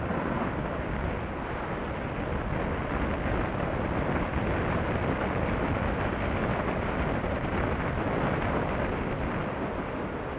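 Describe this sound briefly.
Steady wind rush buffeting the microphone over a motorcycle's engine and tyre drone at highway cruising speed.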